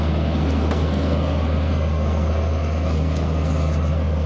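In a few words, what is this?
tractor engine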